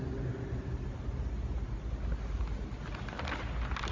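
Steady low rumble with a light hiss of background room noise, and a few faint clicks near the end.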